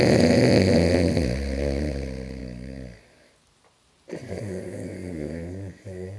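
A man snoring: one loud snore lasting about three seconds, then after a pause of about a second a second, quieter snore begins.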